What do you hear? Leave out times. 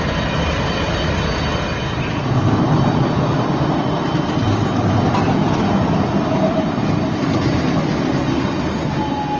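Fire engines' engines running at the scene, a steady mechanical drone.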